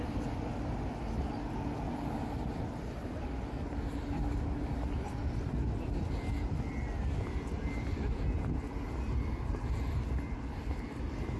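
Outdoor city street ambience dominated by a steady low rumble, with a faint hum through the first half and a faint high whine in the second half.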